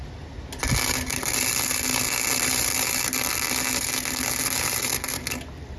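Flux-core wire-feed welder arc crackling steadily while a repair bead is run on the chipper shredder's broken metal branch chute, with a steady low hum under it. It starts about half a second in, runs for about five seconds and cuts off abruptly.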